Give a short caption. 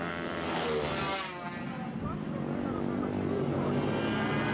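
Several racing minibike engines running hard as the bikes pass one after another, each note climbing and falling in pitch as they rev out of the corner and shift, the passes overlapping.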